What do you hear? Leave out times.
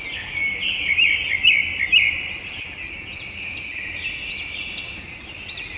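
Birds chirping and singing throughout: many short high calls and trills, a few of them coming as louder quick runs of chirps, over a faint steady background hum.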